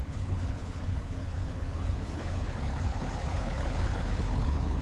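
Steady low rumble of a heavy road vehicle running close by in a city street.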